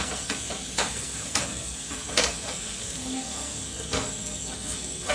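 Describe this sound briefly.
A spatula knocking and scraping against a hot pan, about eight short, irregular strokes, as a lachha paratha frying in ghee is pressed down, over a steady hiss.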